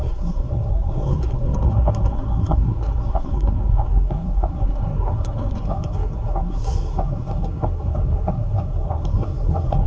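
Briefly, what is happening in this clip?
DAF lorry's diesel engine running as the truck drives along, with tyre and road noise, heard from the cab.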